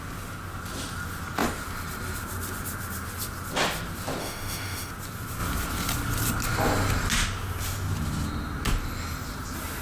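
Baseball trading cards handled and flipped through by hand: soft rubbing and sliding of card against card, with four short sharp clicks, the loudest about three-quarters of the way through.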